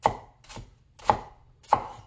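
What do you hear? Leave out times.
Large vintage Chinese cleaver chopping onion on a wooden cutting board: a few single knocks.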